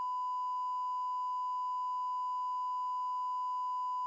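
Steady 1 kHz line-up test tone, the reference tone that goes with colour bars: one unbroken, loud, high-pitched tone.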